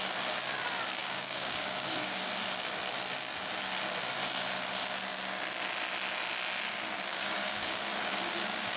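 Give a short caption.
Steady vehicle engine running noise with a continuous hiss over it.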